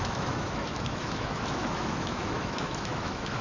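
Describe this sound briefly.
Steady rain falling, an even hiss.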